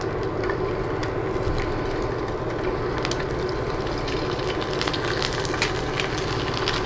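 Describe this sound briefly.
Halved boiled eggs frying in a little refined oil on a hot tawa.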